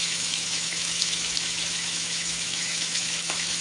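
Pancake batter sizzling in hot oil in a cast-iron skillet: a steady frying hiss, with a faint low hum underneath.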